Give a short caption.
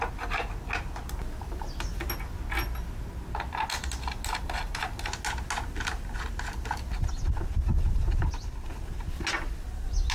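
Screws and hard plastic parts being handled and fitted: scattered sharp clicks, light metallic clinks and knocks, coming in small clusters.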